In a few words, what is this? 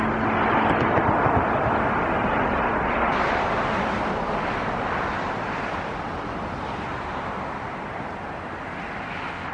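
ambient noise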